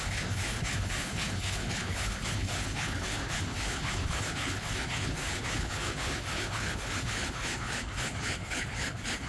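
A twin-cylinder V steam engine running under way, its exhaust steam chuffing in an even hissing beat of about four puffs a second over a steady low rumble.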